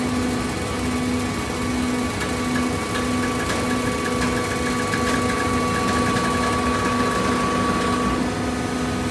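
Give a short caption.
Horizontal hydraulic baling press running, a steady motor and pump hum with a few sharp knocks along the way.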